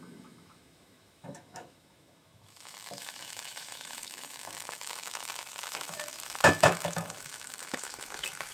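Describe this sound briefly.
Eggs sizzling in a frying pan on a portable butane stove.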